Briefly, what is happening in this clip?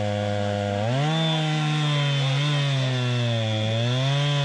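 Two-stroke gas chainsaw cutting through a fallen aspen trunk, the engine speed sagging and rising as the chain bites into the wood.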